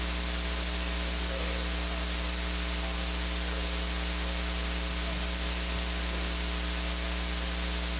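Steady electrical mains hum on the microphone line: a low constant hum with a stack of higher buzzing overtones and a hiss over it, unchanging throughout.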